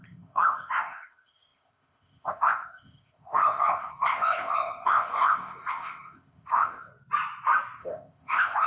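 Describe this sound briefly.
A dog barking.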